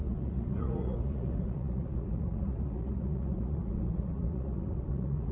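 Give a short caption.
Steady low road and engine rumble of a car heard from inside its cabin while driving.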